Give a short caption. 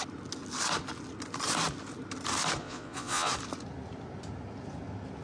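Kitchen knife chopping through a head of napa cabbage onto a wooden cutting board.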